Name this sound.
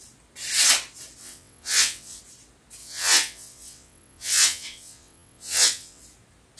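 knife cutting paper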